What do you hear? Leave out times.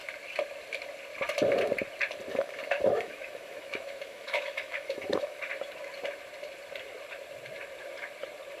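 Underwater sound of an underwater hockey game picked up from inside the pool: a steady bubbling crackle with many sharp clicks and several dull thumps scattered through it.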